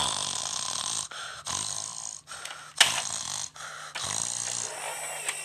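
A person making breathy, straining noises close to the microphone in short broken stretches, with a sharp click about three seconds in and a short low grunt a little after four seconds.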